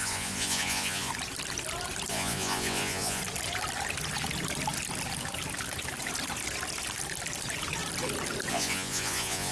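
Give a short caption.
Shallow forest creek trickling over small stones: a steady, fine splashing.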